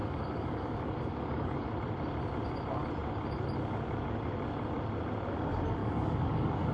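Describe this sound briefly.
Neoplan AN459 articulated city bus with a Caterpillar C9 diesel engine and ZF Ecomat automatic transmission, heard from on board while it runs.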